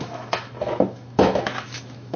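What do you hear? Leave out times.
Handling noise from a computer power supply and its cables.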